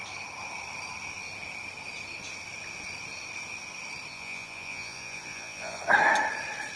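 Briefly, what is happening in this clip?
A steady chorus of insects giving a continuous high-pitched trill.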